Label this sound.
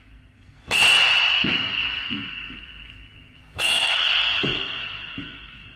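baseball bat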